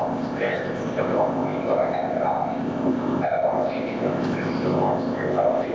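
New York City subway train standing at an underground platform with its doors open, the steady noise of the train and station under indistinct voices of people nearby.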